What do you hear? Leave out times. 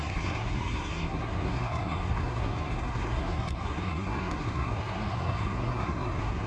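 Honda Winner 150 motorcycle's modified single-cylinder engine running steadily at cruising speed. Heavy wind rush over the on-bike microphone covers it.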